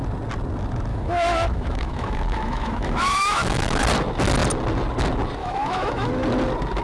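A vehicle on the road, with a steady loud rumble of engine and road noise. A few brief pitched squeals or cries sound over it, the loudest a noisy burst about two and a half seconds in.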